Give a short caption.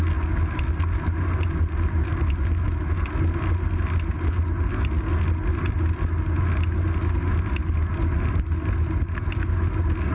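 Wind and road noise from a bicycle rolling along a paved road, picked up by a seat-post-mounted camera: a loud, steady low rumble with a scatter of small ticks throughout.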